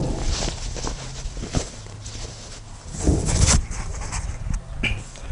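Cotton camo boonie hat being turned inside out by hand: fabric rustling and handling noise in irregular bursts, loudest a little before the middle.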